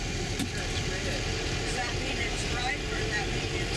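Steady low hum of a tour bus engine and road noise, heard from inside the bus as it moves in slow, congested traffic, with faint talking in the middle.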